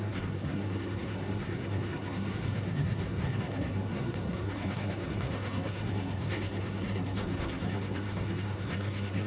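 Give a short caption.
Colored pencil scratching on paper in fast, continuous back-and-forth shading strokes, over a steady low hum.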